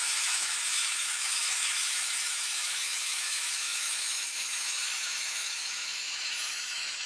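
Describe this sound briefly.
Cutmaster 40 plasma cutter with a drag tip cutting thin metal: a steady hiss of the arc and air jet that holds with little change.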